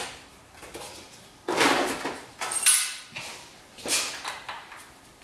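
Clunks and scrapes of a motorcycle seat being taken off a Ducati Monster 696: a few separate knocks and rustles, the loudest cluster about one and a half to two and a half seconds in.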